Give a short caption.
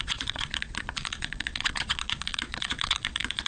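Continuous typing on a Merisi Sessantacinque 65% custom mechanical keyboard, top-mounted with a carbon fiber plate, lubed and filmed OP Black switches and GMK keycaps: a steady stream of crisp keystroke clacks with a few short pauses.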